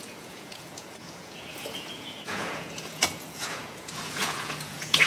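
Broth simmering in a wok as blocks of dry bihon rice noodles are dropped in, with soft clicks and rustles and a bubbling hiss that sets in about halfway through. A brief high bird chirp comes about two seconds in.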